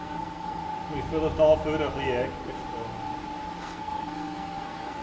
Im Untergrund des Marzilibades Bern
mit dem Techniker im Untergrund des Marzilibades, Reinigung und Umverteilung des Wassers für die Schwimmzonen
Bern, Schweiz, 10 June